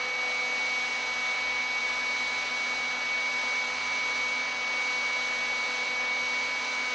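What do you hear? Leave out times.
Table-mounted router running with a steady whine while its Freud drawer lock bit cuts a drawer joint profile into wood stock being fed past it.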